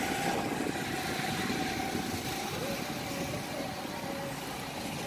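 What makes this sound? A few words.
go-kart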